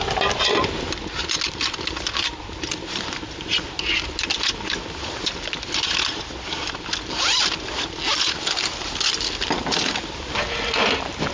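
Rummaging in a zippered soft pouch: zipper, rustling and many small clicks and clinks. A sharp clink about half a second in as the glass lid is set on the stainless pot, and a scrape near the end as the pot is shifted on the burner.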